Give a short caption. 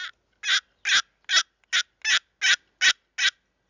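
Turkey yelps: a series of six quick, sharp, raspy yelps.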